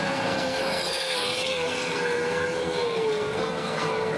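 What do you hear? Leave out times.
Waterski race boat's engine running flat out as the boat passes, a steady high engine note that slowly sinks in pitch.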